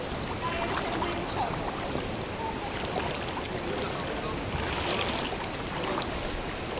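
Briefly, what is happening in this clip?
Shallow river water rushing over pebbles, with splashes from legs wading through it, a few sharper ones now and then.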